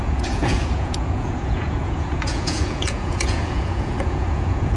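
A handful of short, sharp metallic clicks and taps from a Knipex pliers wrench being set and adjusted on a hex nut, over a steady low rumble of traffic.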